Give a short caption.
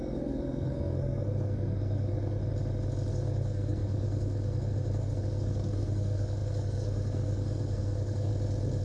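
U-Star U603 twin-pump airbrush compressor running steadily with a low hum as it fills its air tank, the pressure climbing past 40 toward its automatic cut-off at 60.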